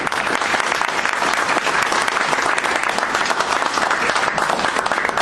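An audience clapping in a sustained round of applause, thinning out near the end.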